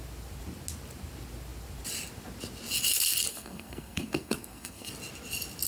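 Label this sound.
beads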